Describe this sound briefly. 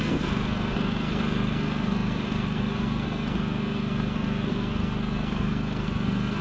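Firman WH3200ie inverter generator starting up.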